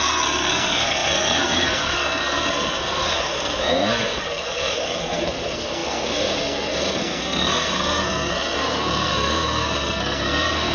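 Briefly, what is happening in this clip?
Small gasoline engine of a homemade radio-controlled go-kart running as the kart is driven slowly, its engine speed rising and falling now and then.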